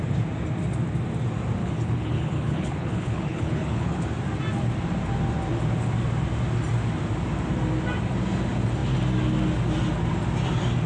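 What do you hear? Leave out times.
Steady low background rumble with no clear single event in it.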